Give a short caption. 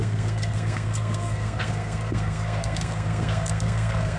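Lamborghini R1 tractor's diesel engine idling steadily, with a few short clicks over it.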